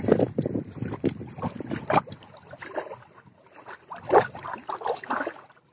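Wind on the microphone over small waves lapping at the shore, with a brief dropout near the end.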